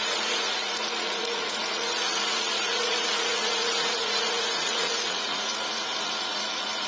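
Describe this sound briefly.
Automatic MAG overlay welding machine running, its arc giving a steady hiss with machine hum as it clads a hydraulic cylinder rod with stainless steel wire.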